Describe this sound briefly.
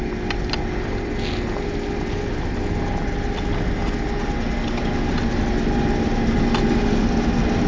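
Chairlift bottom-terminal machinery running, with the bullwheel turning and the loading conveyor carpet moving: a steady mechanical hum with an occasional sharp click, growing gradually louder.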